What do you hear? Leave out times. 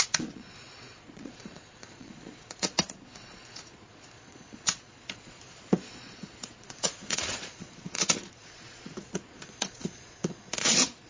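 Thin printed plastic wrap being picked at, peeled and torn off a plastic toy capsule ball.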